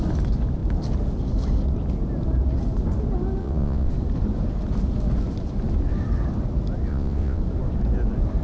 Místo v kopcích nad Zámkem Jezeří, kde jsou údajně rituální paleolotické kameny. Václav Cílek mluví o proměnách krajiny během cesty pro účastníky Na pomezí samoty